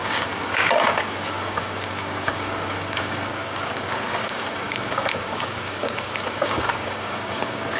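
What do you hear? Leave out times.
Quarter-inch-drive ratchet clicking as it works a socket on a universal joint, with knocks of the tool against metal.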